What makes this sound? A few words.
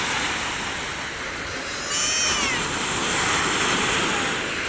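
ocean waves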